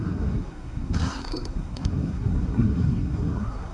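Wind buffeting the microphone in a low rumble, with a short splash of water and a few clicks about a second in as a kayak paddle blade is jabbed down into the shallow water.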